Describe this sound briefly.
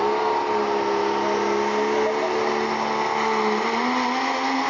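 Dodge Ram's Cummins inline-six turbodiesel at full throttle pulling a weighted sled.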